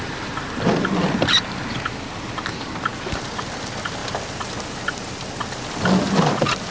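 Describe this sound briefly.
Scattered raindrops ticking on a nearby surface over a steady hiss.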